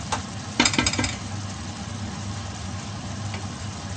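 A wooden spatula knocks several times against the rim of a stainless steel pot, about a second in, after a single light click. Underneath, a thick coconut-milk sauce simmers steadily in the pot.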